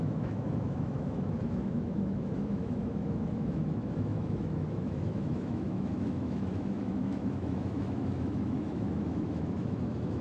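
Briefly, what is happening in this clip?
Loud, steady in-flight cabin drone of an Airbus A340-600, an even rush of engine and airflow noise.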